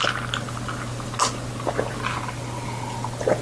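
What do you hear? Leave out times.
A man gulping down an iced highball from a glass: a few separate swallows.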